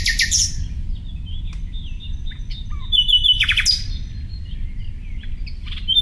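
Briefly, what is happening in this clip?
Birdsong.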